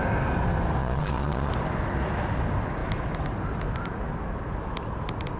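Steady rumble of road traffic, slowly fading, with a few faint clicks.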